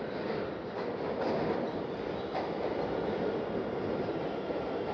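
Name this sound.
subway train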